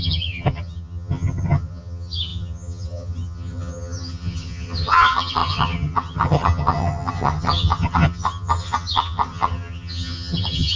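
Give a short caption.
Birds calling outdoors.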